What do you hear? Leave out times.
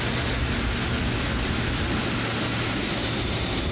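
Boeing 777F's GE90 turbofan engines running at taxi power as the freighter rolls past.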